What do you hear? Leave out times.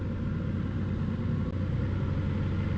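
Nissan Frontier pickup's engine running steadily while air is bled out of its cooling system after a coolant top-up.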